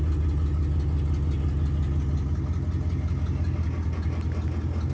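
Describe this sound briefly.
Vintage Ford pickup's engine running at a steady idle.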